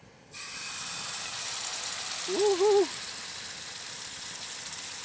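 Jetboil gas stove burning under a frying pan: a steady hiss that starts abruptly about half a second in and holds. About halfway through, a person briefly hums two notes.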